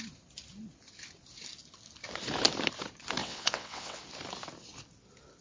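Hamadryas baboons foraging close by: faint rustling, crackling and clicking in dry grass and litter, busiest from about one and a half to four and a half seconds in, with two short low grunts near the start.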